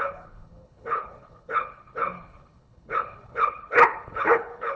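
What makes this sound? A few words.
dog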